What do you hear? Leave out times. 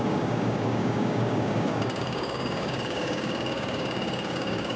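Hydraulic breaker on a B800 demolition machine hammering without a break at a furnace's refractory brick lining, knocking the bricks loose. A high ringing tone sounds over the hammering at times.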